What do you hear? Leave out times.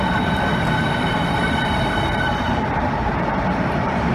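Southeastern Class 395 'Javelin' electric multiple unit moving along the platform: steady running noise of the train.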